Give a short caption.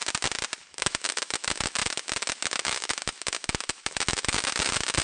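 Ground fountain fireworks spraying sparks: a steady loud hiss.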